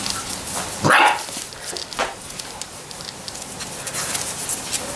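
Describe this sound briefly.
Six-week-old Labrador retriever puppies barking.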